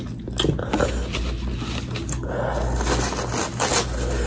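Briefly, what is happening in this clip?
Close-up chewing of a mouthful of seafood boil.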